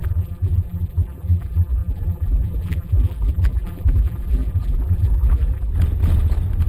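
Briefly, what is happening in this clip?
Off-road vehicle's engine running steadily at low speed, a deep rumble heard from inside the cab, with the crunch of tyres on a dirt and gravel track.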